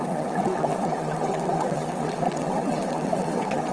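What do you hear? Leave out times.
Steady underwater ambient noise, an even rushing hiss picked up by an underwater camera on the seabed.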